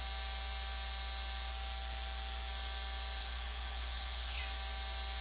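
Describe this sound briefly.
Steady electrical hum and hiss with a high thin whine, unchanging throughout; no other sound stands out.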